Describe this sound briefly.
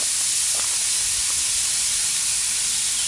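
Hamburger patties searing on a hot Blackstone flat-top griddle, a steady sizzling hiss, with a few faint clicks.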